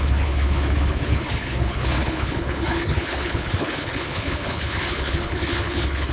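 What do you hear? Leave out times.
Diesel engine of a JCB Loadall telehandler running steadily.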